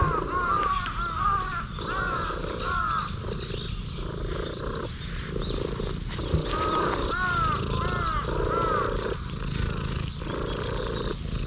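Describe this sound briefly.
Domestic cat purring loudly and continuously while being stroked.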